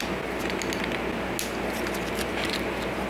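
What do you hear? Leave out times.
Plastic joints and parts of a Transformers Legacy Evolution Crashbar action figure clicking as it is twisted and folded by hand into motorcycle mode. Scattered small sharp clicks.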